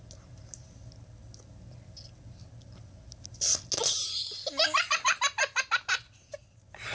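Laughter breaks out about three and a half seconds in as a fast run of giggles and comes again near the end.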